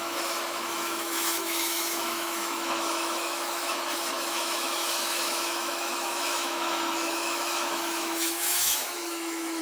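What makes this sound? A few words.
shop vacuum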